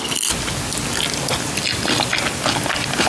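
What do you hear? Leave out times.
Ramen noodles being slurped and chewed: about six loud slurps.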